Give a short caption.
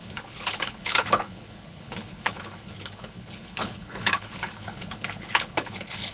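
Dry sticks of firewood being handled and pushed into a wood fire.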